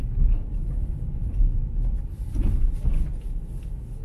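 Low, steady rumble of a car's engine and tyres heard from inside the cabin while driving slowly over cracked, patched pavement, with a couple of faint knocks from bumps in the road.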